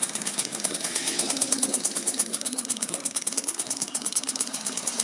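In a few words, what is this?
power tool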